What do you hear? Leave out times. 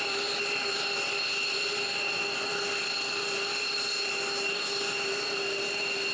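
F-15J fighter's twin Pratt & Whitney F100 turbofans running during engine start: a loud, steady high-pitched whine with a lower hum that slowly drops in pitch.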